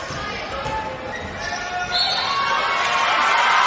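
Sounds of a basketball game in an indoor gym: the ball bouncing on the hardwood court among crowd and player voices, the crowd noise growing louder about halfway through as a basket is scored.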